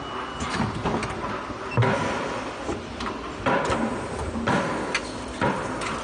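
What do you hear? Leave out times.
Heat transfer printing machine for plastic buckets running.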